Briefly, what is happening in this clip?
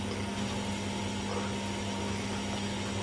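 A steady low hum with a hiss behind it, unchanging throughout, with no distinct events.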